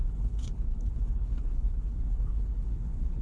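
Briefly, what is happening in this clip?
Steady low rumble of a car being driven, engine and road noise heard from inside the cabin.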